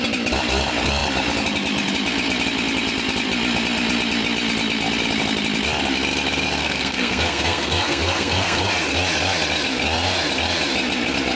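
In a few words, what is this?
chainsaw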